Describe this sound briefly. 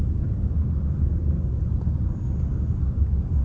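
Wind buffeting the camera microphone: a steady, irregular low rumble.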